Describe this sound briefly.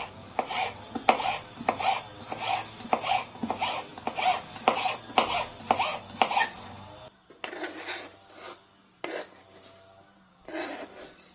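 Kitchen knife slicing pickled gherkins on a plastic cutting board.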